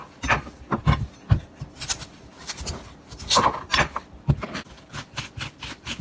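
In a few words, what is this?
sheet pan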